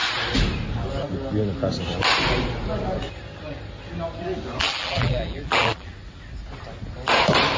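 Baseball bat hitting balls in a batting cage: six sharp cracks spaced a couple of seconds apart, two of them close together near the end.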